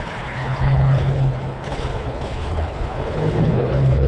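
Wind and road noise from riding a bike along a city street, with cars driving past in the next lane. A low rumble swells about a second in and again near the end.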